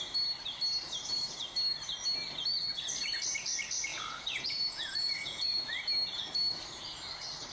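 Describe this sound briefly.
Small birds chirping and calling throughout, many short sweeping notes with a rapidly repeated high note among them, over a low steady background hiss.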